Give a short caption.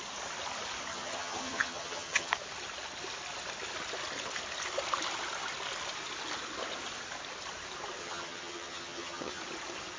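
Shallow rocky stream flowing and trickling, with a few sharp knocks.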